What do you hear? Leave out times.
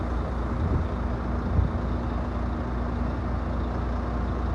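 Mercedes-Benz Actros truck's diesel engine running steadily at idle, an even low drone with a constant hum.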